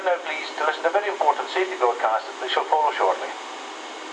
W Bank Rd, Belfast, UK - Stenaline Ferry – Belfast to Cairnryan – Pandemic Intercom
Recorded with a Sound Devices MixPre-3 and a pair of DPA 4060s.
12 June, ~11:00